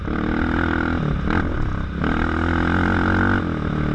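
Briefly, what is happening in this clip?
Racing ATV's engine heard from on board, revving up and down hard as the quad is ridden along a rough dirt trail.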